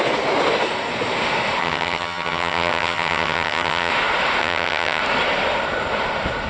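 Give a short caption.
A KAI diesel-electric locomotive hauling a stainless-steel passenger express passes at speed.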